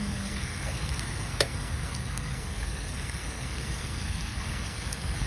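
Pork belly, pork shoulder and ribeye slices sizzling on a round Korean barbecue grill pan, a steady hiss, with one sharp click about one and a half seconds in.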